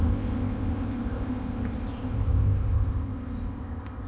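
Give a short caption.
Car engine running as a hatchback pulls away and drives off into the distance.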